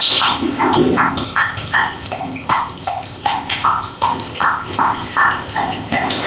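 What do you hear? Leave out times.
Water dripping quickly into a partly filled plastic bucket below a wall mixer tap.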